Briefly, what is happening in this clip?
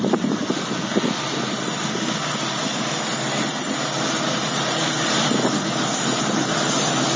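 An Indian Railways WDG-4D diesel locomotive, an EMD two-stroke, hauls a passenger express past at speed. It grows louder as it approaches.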